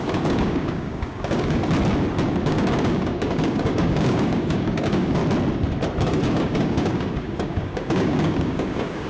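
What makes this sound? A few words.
fireworks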